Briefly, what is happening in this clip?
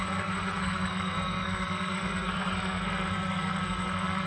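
DJI Phantom 1 quadcopter's four brushless motors and propellers running at a steady hover, heard close up from the drone's own onboard camera: an even, loud hum with a thin high whine above it.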